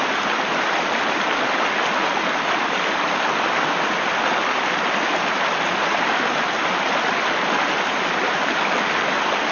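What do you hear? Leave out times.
Steady, even rush of flowing water.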